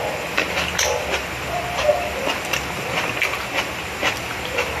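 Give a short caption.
A person chewing and eating with her bare hands: soft mouth sounds and scattered small clicks and smacks, over a faint low hum.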